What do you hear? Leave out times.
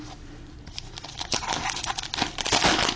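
Cellophane wrappers of football trading-card cello packs crinkling and tearing as the packs are ripped open and handled.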